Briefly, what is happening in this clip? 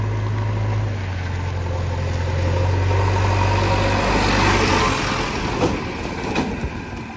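JCB 3DX backhoe loader's diesel engine running.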